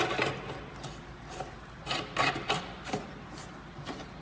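Screen clamp knob on a manual screen printing press being screwed tight, giving short scraping, rasping sounds of the threaded clamp, grouped near the start and again about two to three seconds in.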